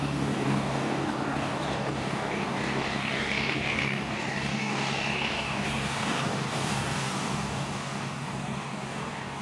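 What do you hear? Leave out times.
Heavy diesel engines of an excavator and dump trucks running as the excavator pushes a dump truck stuck in the mud.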